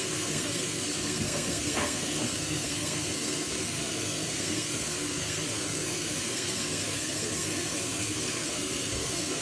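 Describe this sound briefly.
Shower spray running steadily, a constant rush of water, with an occasional light knock.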